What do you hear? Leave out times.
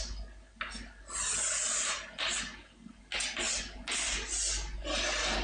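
Chalk drawing on a chalkboard: faint, irregular scraping strokes and light taps, a few of them longer sweeps.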